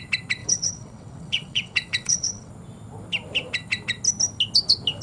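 Caged long-tailed shrike (cendet) singing: quick runs of short, sharp, downward-slurred chirps, with a short pause a little before the middle.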